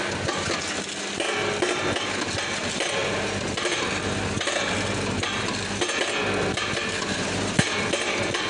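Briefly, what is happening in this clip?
Automatic capsule-and-tablet counting machine running: hard capsules rattle and click densely as its vibratory feeder trays shake them along the channels, over a steady low hum.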